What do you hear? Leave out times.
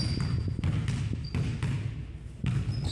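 Basketball being dribbled hard on a hardwood gym floor in a run of quick bounces.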